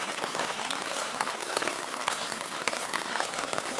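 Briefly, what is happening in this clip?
Steady rain falling: a dense run of small drop ticks over an even hiss.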